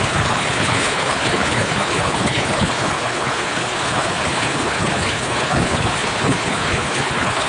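Heavy rain pouring steadily onto a flooded street, a dense even hiss, with a couple of brief low thumps.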